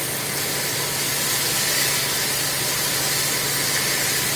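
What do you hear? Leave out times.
Chicken gizzards deep-frying in hot grease in a saucepan: a steady, dense sizzle of bubbling oil over a steady low hum.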